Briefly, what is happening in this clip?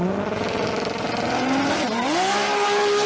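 A run of short clips of straight-six car engines revving hard and accelerating, one car after another.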